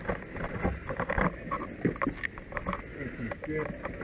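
A brief laugh amid scattered faint clicks and knocks, with a sharp click right at the start.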